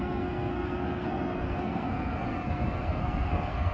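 Steady mechanical hum over a low rumble, with two steady tones in it; the lower tone stops near the end.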